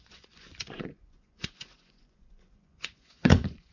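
Scissors snipping the corners off a foam sponge: a handful of short, sharp snips spread through, the loudest about three and a half seconds in.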